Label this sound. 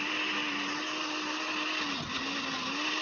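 blender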